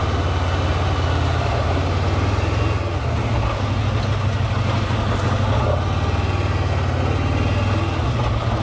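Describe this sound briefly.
Boat engine idling steadily with a low hum, under a constant hiss of wind and choppy water.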